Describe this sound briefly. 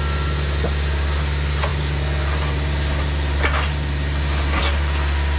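Diesel engine of heavy equipment running steadily under load while the Beak concrete removal attachment works a concrete slab, with scattered knocks and scrapes of concrete breaking and shifting.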